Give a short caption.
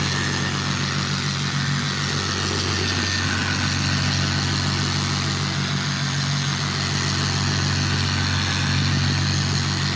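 Hand-held electric angle polisher running steadily with an 800-grit polishing pad pressed on a wet stone bench top, grinding out a scratch.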